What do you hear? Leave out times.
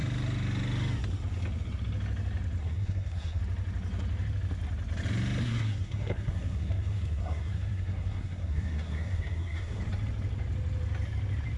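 Quad (ATV) engine running steadily at low revs while riding over rough ground, with a rushing noise that swells several times over the engine.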